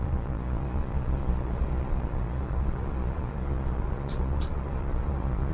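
Steady road and wind noise inside the cabin of a 2024 Tesla Model Y RWD, with roof bars fitted, cruising at about 110 km/h. The noise is heaviest in the low end and does not change.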